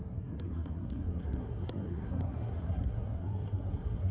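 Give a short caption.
Riding a bicycle on a concrete sidewalk: a steady low rumble of wind buffeting the handlebar-mounted phone microphone, mixed with tyre and road noise.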